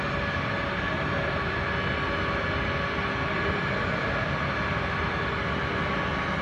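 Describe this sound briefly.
Steady whine of an idling jet turbine over a low rumble, several even tones held without change.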